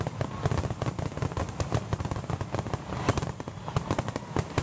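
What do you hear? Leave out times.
Aerial fireworks display.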